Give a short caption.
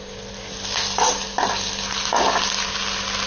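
Hot coconut-oil tempering of shallots, dried red chillies, fenugreek and curry leaves sizzling as it is tipped from an aluminium kadai onto a curry in a clay pot. A metal spoon scrapes and taps against the pan about a dozen times.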